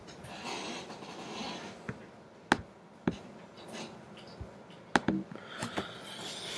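A few sharp single clicks from working a computer's pointer, the loudest about three seconds and five seconds in, with faint soft rustling between.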